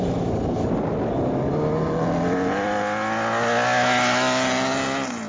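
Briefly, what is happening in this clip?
Honda Blackbird inline-four motorcycle engine in a dune buggy, revving hard.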